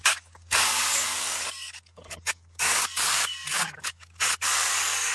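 Makita cordless drill boring small holes into rock in several start-stop bursts, the longest about a second, with a whirring motor under the grinding hiss of the bit.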